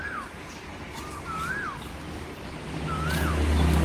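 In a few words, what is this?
vehicle engine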